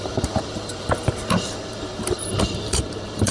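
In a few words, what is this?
hand tools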